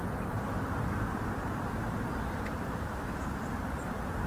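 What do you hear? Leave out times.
Outdoor ambience: a steady low rumble of background noise.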